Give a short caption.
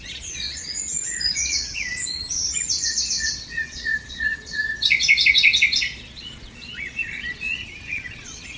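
Common nightingale singing.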